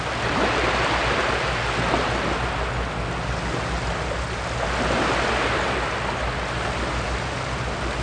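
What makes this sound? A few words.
ocean waves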